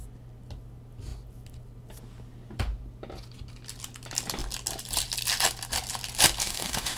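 A single soft knock about three seconds in, then the foil wrapper of a Chrome jumbo baseball card pack crinkling and tearing as it is ripped open by hand.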